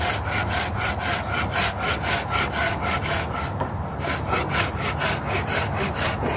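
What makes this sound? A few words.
hand saw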